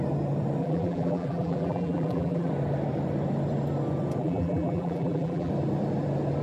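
Jet airliner cabin noise in flight, heard by a window seat over the wing: the turbofan engines and airflow make a steady, loud rushing drone with a low, even hum.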